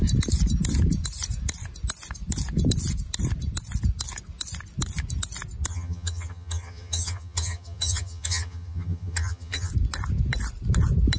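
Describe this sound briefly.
Straight razor being honed on a sharpening stone set in a wooden block.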